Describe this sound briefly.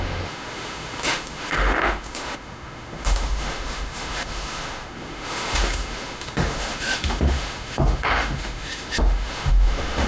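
Plywood pieces being handled and set down on a plywood workbench: a string of irregular wooden knocks and clatters, some sharp and loud, with rubbing between them.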